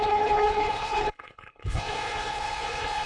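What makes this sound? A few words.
steam whistle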